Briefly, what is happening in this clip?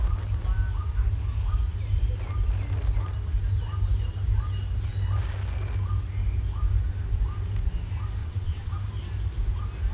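Insects chirping.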